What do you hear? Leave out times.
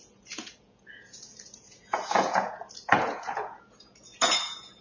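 Fork scraping and clinking against a ceramic bowl as noodles are stirred, mixed with the crinkle of a plastic sauce packet being handled.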